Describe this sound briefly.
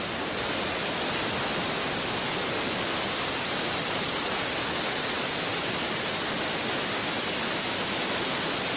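Freefall wind rushing over a skydiving camera's microphone: a loud, steady roar of air.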